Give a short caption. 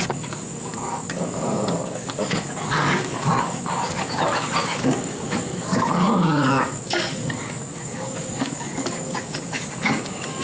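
A dog gives short whines and yips of greeting, with a couple of sharp knocks between them, over a faint steady high-pitched tone.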